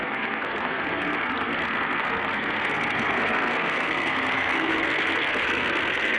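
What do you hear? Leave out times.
Blue Bird trolley-style bus passing close by, its engine running.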